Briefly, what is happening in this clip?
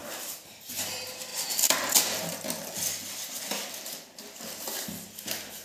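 Cardboard box flaps, foam packing pieces and plastic wrap being handled and pulled apart as a water heater is unpacked by hand: an uneven run of rustling, crinkling and small knocks.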